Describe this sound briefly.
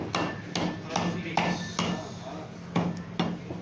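Heavy meat cleaver chopping through a rack of mutton ribs on a wooden chopping block.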